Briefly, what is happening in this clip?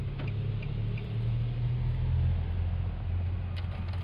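A low rumble.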